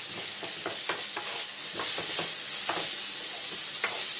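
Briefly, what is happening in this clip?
Chopped onion, carrot, garlic and ginger sizzling in hot sunflower oil in a frying pan, with a wooden spatula scraping and knocking against the pan as it stirs.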